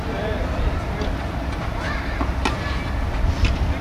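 Outdoor tennis court ambience: distant voices over a low steady rumble, with a few sharp tennis-ball hits off racket strings, the loudest about two and a half seconds in.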